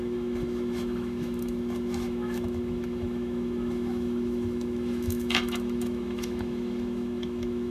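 Microwave oven running with a steady two-tone hum, cooking a dish. There is a brief clatter of small clicks about five and a half seconds in.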